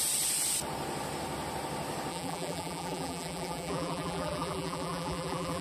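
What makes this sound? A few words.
air hiss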